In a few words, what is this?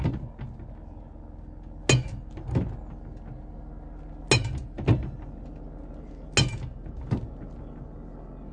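bat hitting ball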